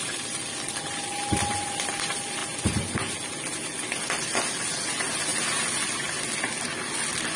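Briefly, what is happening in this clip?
Water poured into a hot wok of minced garlic frying in oil, hissing and bubbling as it heats. A wooden spatula knocks and scrapes against the pan a few times while stirring.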